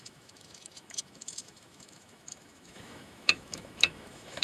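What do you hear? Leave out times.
Scattered light clicks, taps and rustles of hands working the short shifter and fitting the rubber shift boot and console trim back over it.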